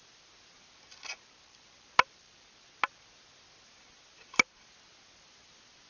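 Sharp knocks and clicks picked up by an underwater camera on the fishing line, over its steady hiss: a short rattle a little over half a second in, then three single sharp knocks, as a softshell turtle bites at the cut bait and bumps the rig.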